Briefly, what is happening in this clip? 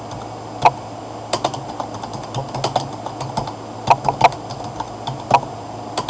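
Computer keyboard keys clicking in quick irregular runs as a paragraph is typed, broken by a few short pauses.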